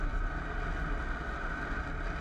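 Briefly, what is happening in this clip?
Honda TRX 250 four-wheeler's engine running steadily under throttle as the quad moves at speed.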